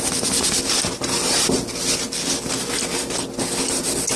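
Paper napkin rustling and crinkling as it is handled and crumpled close to the microphone, with a sharper click about one and a half seconds in.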